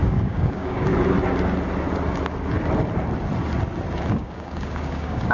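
Wind buffeting the microphone over a steady low rumble from a train approaching the station.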